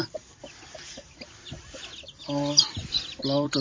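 Young chicks peeping in short high notes while the mother hen gives a low cluck, with a man's voice briefly at the start and near the end.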